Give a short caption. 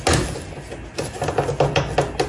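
Light metallic clinks, taps and scrapes of a Ford 7.3 Powerstroke PCM's metal case being handled and opened.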